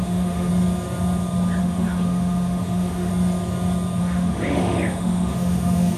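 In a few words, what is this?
CNC router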